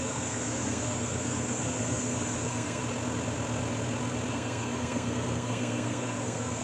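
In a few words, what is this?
milling machine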